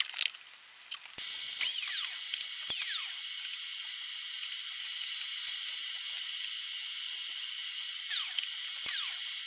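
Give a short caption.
A few light clicks.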